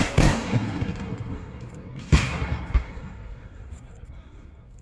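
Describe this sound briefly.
Aerial fireworks going off.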